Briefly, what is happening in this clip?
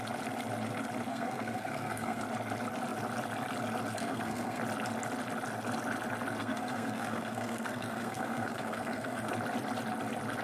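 Potato curry simmering steadily in an open pressure cooker pot.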